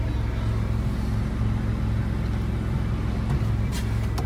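Volkswagen up!'s 1.0-litre three-cylinder petrol engine idling steadily, heard from inside the cabin as a low drone.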